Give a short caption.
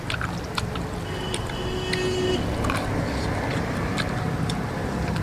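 Close-miked eating: biting and chewing a roasted pig's trotter, with many sharp wet mouth clicks and smacks.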